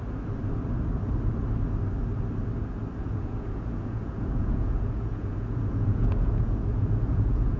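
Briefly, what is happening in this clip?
A 2015 Hyundai i20 driving, heard from the dashcam inside the cabin: a steady low rumble of road and engine noise.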